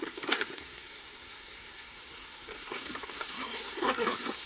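Chopped garlic dropped into hot oil with sautéed onions and green chillies in a large metal pot, the oil sizzling. From about three seconds in, a flat spatula scrapes and stirs the mix against the pot.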